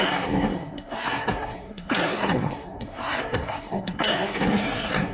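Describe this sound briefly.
1917 Fuller & Johnson Model N 1.5 horsepower single-cylinder hit-and-miss engine running, heard close at its open crank.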